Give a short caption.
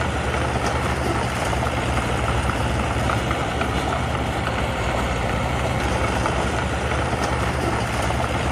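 Diesel engine of earthmoving machinery running steadily.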